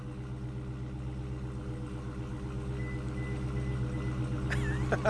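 Scion xB's engine idling steadily, slowly growing louder.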